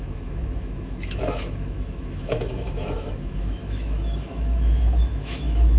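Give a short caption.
Plastic rice paddle stirring rice in coconut milk and turmeric water inside a rice cooker's inner pot: liquid sloshing and the paddle scraping the grains, with a few light knocks.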